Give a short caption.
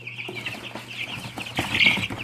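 Young chicken chicks peeping: a few short, falling peeps over a steady low hum.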